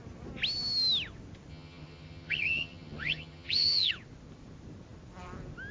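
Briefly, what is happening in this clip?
A sheepdog handler's whistled commands to a working border collie.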